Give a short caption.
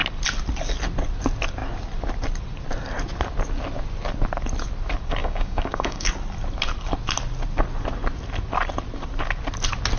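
A person biting and chewing a dark, egg-shaped food close to the microphone, with many short sharp crunches at irregular intervals.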